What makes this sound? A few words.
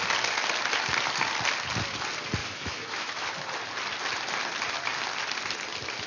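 applause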